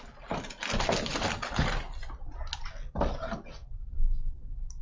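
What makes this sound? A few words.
plastic sleeve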